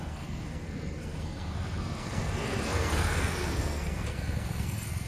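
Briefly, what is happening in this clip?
Car on the move: a steady low rumble of engine and road noise.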